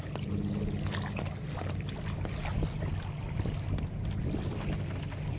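Wind buffeting the microphone over water rushing and splashing against the hull and outrigger float of a Klepper Aerius II folding kayak under sail, with many small spatters of spray.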